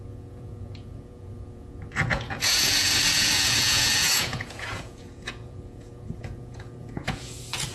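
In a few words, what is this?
electric screwdriver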